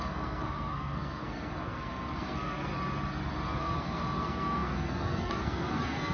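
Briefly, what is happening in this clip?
Stationary trains idling at a station platform: a steady low engine rumble with a thin, steady high whine above it.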